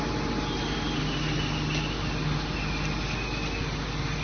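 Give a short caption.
Hydraulic excavator's diesel engine running steadily while the bucket is slowly lowered, with a faint high whine coming and going and two light clicks.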